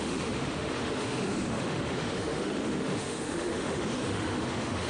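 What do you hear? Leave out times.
Double-stack intermodal freight train rolling past at close range: loud, steady noise of steel well-car wheels running over the rails.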